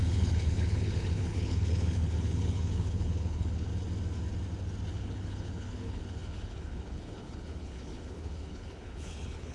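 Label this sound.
diesel locomotive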